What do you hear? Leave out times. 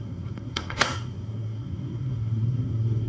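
Small plastic IR remote control set down on a glass tabletop: two sharp clicks with a short ringing.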